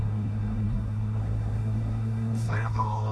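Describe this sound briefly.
Engine of a modified car heard from inside the cabin while driving.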